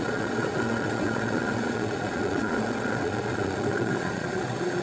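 Aircraft vertical gyro's electric rotor spinning at full speed, about 22,000 RPM: a steady whirring hiss with a faint, even whine.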